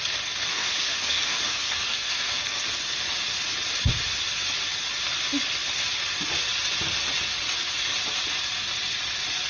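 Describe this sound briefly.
Sliced pork and bean sprouts sizzling steadily in a frying pan while being stirred with chopsticks.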